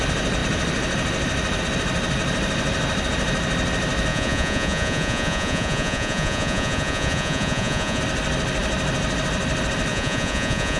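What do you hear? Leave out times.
Bell helicopter in cruise flight, heard from inside the cabin: a steady low rumble from the engine and rotor, with a constant whine of several steady high tones over it.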